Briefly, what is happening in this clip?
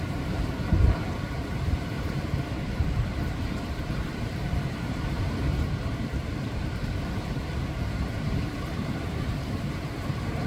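Surf breaking and churning over a rocky shore: a steady low rumble of waves.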